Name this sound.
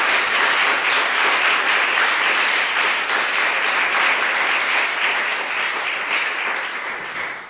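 applause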